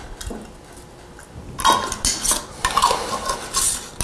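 Glass mason jars and their metal screw lids being handled: quiet at first, then from about two seconds in a run of sharp clinks and scrapes of metal against glass.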